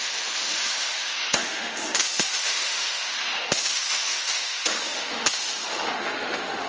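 Fireworks and firecrackers going off: a constant hissing crackle with a handful of sharp bangs scattered through it.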